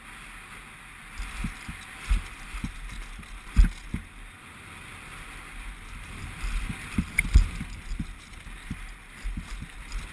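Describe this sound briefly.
2011 Specialized Big Hit downhill mountain bike rattling and thudding down a rocky gravel track: tyres crunching over stones and the bike clattering.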